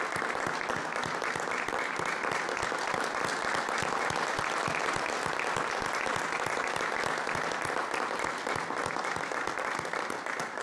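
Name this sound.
applause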